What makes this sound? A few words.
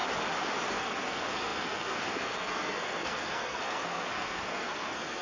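creek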